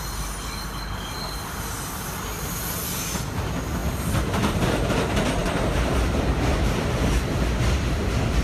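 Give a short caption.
R62A subway train running into an elevated station.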